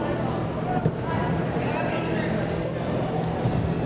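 Basketball play on a hardwood gym court: a ball bouncing and sneakers giving short, high squeaks on the floor, over steady chatter from the crowd in the echoing hall.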